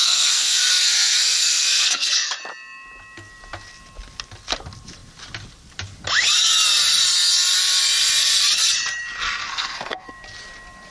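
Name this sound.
power saw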